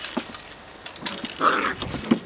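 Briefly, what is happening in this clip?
Belgian Malinois puppies whimpering and yelping in a quick run of about ten short, high calls that bend in pitch. Scuffling follows, with two louder, rougher calls later on.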